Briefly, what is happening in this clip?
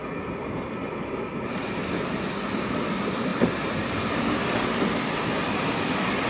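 Welsh Highland Railway narrow gauge steam train, headed by Garratt NG.87, approaching and passing close by, growing steadily louder.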